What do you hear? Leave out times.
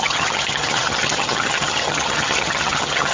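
Matar paneer gravy boiling vigorously in a pan: a steady bubbling made of many small irregular pops.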